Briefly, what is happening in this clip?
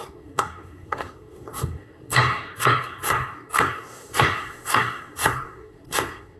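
Kitchen knife slicing an onion on a wooden end-grain cutting board.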